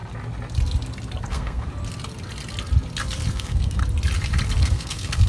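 Water running and splashing from a newly plumbed outdoor hose bib, a steady hiss that grows stronger about two and a half seconds in.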